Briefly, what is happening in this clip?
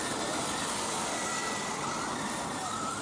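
Several 1/10 scale electric RC touring cars racing: thin high motor whines rising and falling as the cars speed up and slow for corners, over a steady hiss of tyres on damp asphalt.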